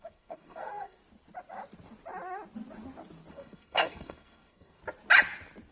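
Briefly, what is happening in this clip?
Young Westphalian Dachsbracke puppies squeaking and whimpering in many short, high calls.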